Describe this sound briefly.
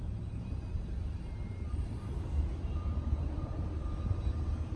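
Jet airliner noise across the airport.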